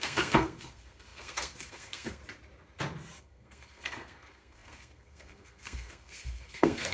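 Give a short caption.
Packaging being pulled off a new tumble dryer: scattered knocks and thumps against the cabinet mixed with rustling of packing material.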